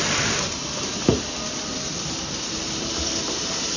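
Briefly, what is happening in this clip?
N gauge model electric trains running on KATO Unitrack.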